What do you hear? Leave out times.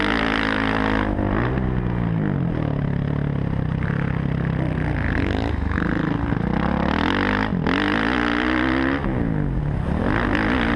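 Motocross dirt bike engine revving hard, its pitch repeatedly rising and dropping as the rider accelerates, shifts and backs off over the track, heard from a helmet-mounted camera.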